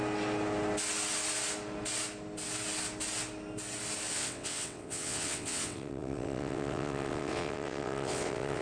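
Compressed-air spray gun hissing as it sprays primer onto the panel's edges: one longer burst about a second in, then a run of short bursts that stop about six seconds in. A steady mechanical hum runs underneath, and a brief bump comes near the end.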